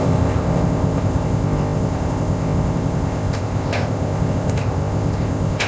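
Bosch Serie 8 heat-pump tumble dryer running its duvet programme: a steady low hum and rumble from the motor and turning drum, with a few light ticks in the second half.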